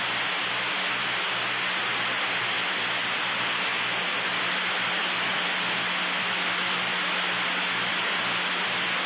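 Steady radio static hiss on an open communications channel between transmissions, with a low hum underneath.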